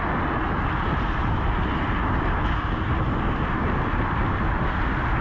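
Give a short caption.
Dualtron Thunder 3 electric scooter riding at speed: steady wind rush and road noise.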